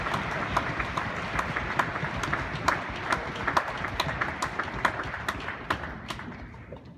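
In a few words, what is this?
applause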